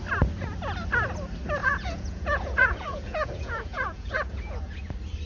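Several caged grey francolins (teetar) calling, a quick run of short, falling chirps at about three a second, over a steady low hum.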